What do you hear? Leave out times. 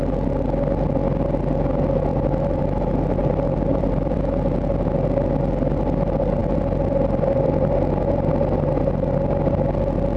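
RV-6 single-engine light aircraft's piston engine and propeller droning steadily, heard inside the cockpit on final approach.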